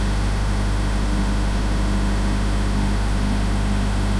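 Steady electrical mains hum with a low hiss, unchanging throughout.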